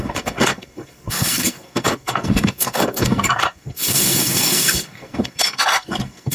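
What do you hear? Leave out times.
Dishes, glasses and cutlery clinking and knocking as they are handled in an open dishwasher's racks: many short separate clatters.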